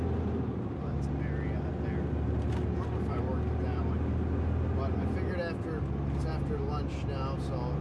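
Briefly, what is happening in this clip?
Heavy dump truck's diesel engine heard inside the cab while driving.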